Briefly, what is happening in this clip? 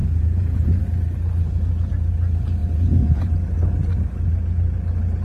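A boat's motor running steadily with a low, even hum as it moves along the water.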